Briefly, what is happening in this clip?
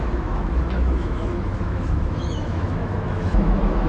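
City street traffic: a steady rumble of passing road vehicles, with a few light clicks.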